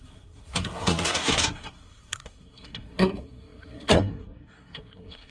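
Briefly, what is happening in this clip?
Work van's rear doors and gear being handled.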